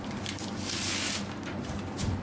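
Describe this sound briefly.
Chiffon saree fabric rustling as it is unfolded and smoothed out by hand, in a few brief swishes, with a couple of soft bumps.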